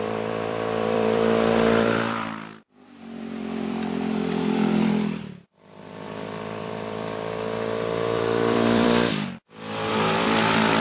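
A vehicle engine revving up in four runs, each rising slightly in pitch and growing louder before it cuts off abruptly, as if separate takes were spliced together.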